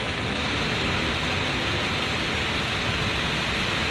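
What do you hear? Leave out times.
Steady, even hiss of background noise with no distinct sounds standing out.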